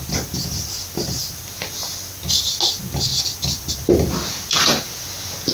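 Marker pen writing on a whiteboard: faint short strokes of the felt tip across the board, with a few stronger strokes about four and five seconds in.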